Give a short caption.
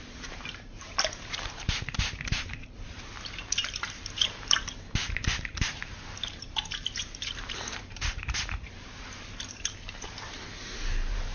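Comb and spray-bottle sounds: irregular clusters of sharp crackly clicks from comb strokes.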